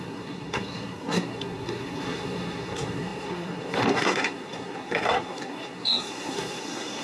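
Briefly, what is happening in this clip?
Water running and rushing in a restaurant kitchen over a steady machine hum.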